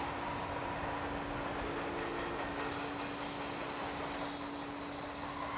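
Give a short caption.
Freight train boxcars rolling past.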